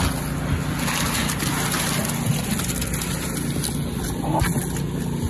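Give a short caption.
Wet concrete sloshing and splashing as buckets are tipped onto a rebar roof slab and trowels scrape through it, with a few knocks of the buckets. A steady low engine hum runs underneath.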